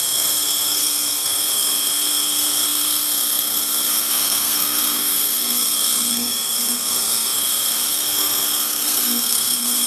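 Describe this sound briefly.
Homemade beading tool, a high-speed-steel bar with ground slots, cutting beads into a spinning wooden box on a running lathe: a loud, steady scrape over the lathe's hum.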